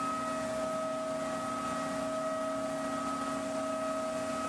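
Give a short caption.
Maggi 3/50 edgebander running as it edges a panel with thick PVC banding: a steady motor whine over a hiss from the trimming cutters.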